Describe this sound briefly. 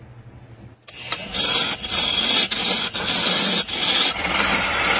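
Turning tool cutting into a wooden blank spinning on a wood lathe: a rough scraping hiss as shavings come off. It comes in several stretches, with quieter spells and scattered knocks between them while the cutting stops.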